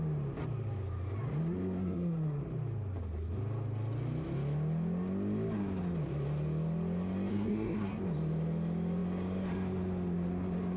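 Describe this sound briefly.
Audi Quattro A2 rally car's turbocharged five-cylinder engine at full stage pace, heard from inside the cabin.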